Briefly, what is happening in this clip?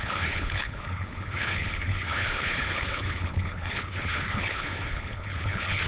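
Skis running through deep fresh powder, a rushing, uneven swish with wind against the camera microphone.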